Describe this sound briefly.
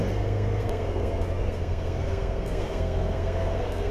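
Motorcycle engine running steadily at cruising speed, with a heavy low rumble of wind and road noise.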